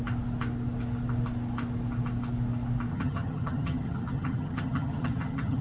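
A wren making quick, irregular ticks, about three or four a second, that stop shortly before the end, over a steady low hum.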